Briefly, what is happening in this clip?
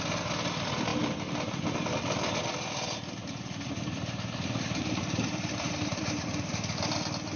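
Small petrol-engine vibratory plate compactor running steadily as it is worked across loose sand and soil, compacting the ground.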